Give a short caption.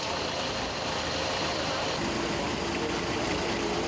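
Vehicle engines running steadily, with people talking in a crowd around them.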